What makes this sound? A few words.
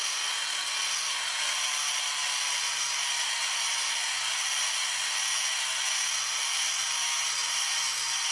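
rotary tool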